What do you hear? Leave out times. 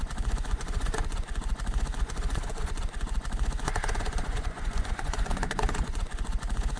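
Hand-cranked homemade mutoscope running.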